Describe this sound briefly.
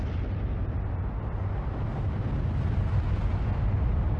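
A steady, deep rumbling roar with a hiss over it.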